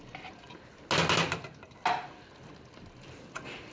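Spatula and soup can working against a stainless steel pot while cream of mushroom soup is scraped out of the can into it. A short scraping clatter comes about a second in, then a sharp metallic knock with a brief ring about two seconds in.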